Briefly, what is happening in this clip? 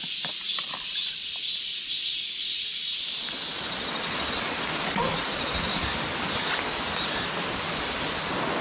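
Outdoor ambience of a steady high insect drone.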